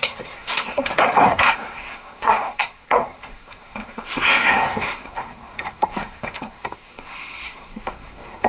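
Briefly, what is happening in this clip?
A wire stripper cutting and stripping copper house wire. There are a few sharp clicks of the tool's jaws, with the rustle and scrape of the wires being handled between them.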